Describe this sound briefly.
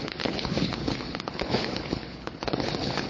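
Fireworks launched from the ground, going off in rapid succession: a dense stream of sharp pops and crackles over a steady hiss.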